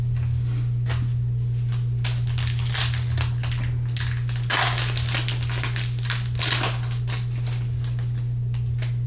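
A Panini Prizm football card pack being torn open by hand, its foil wrapper crinkling in scattered crackles, loudest about four and a half seconds in. A steady low hum runs underneath.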